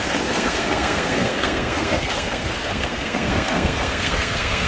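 Shallow surf washing and foaming over a sandy beach, with wind buffeting the microphone.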